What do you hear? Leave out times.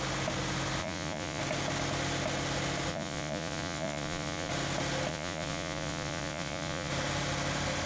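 Ford 5.0-litre V8 (2018 or newer) running steadily under load at about 1800 rpm.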